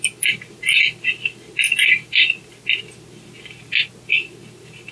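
Metal knitting needle tips clicking and scraping against each other as stitches are knit, in faint, short, irregular ticks.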